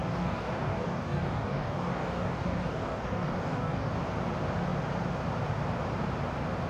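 Steady hum and rush inside a stationary MTR M-Train car standing at a platform: the train's ventilation and electrical equipment running at rest, with a low, even drone.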